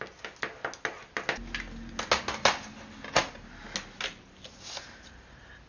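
Folded cardstock being handled and pressed, and craft tools picked up and set down on a glass mat: a run of light taps, clicks and paper rustles, with a faint low hum joining about one and a half seconds in.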